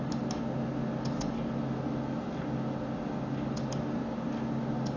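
Computer mouse button clicks, in about four quick pairs, over a steady low electrical hum.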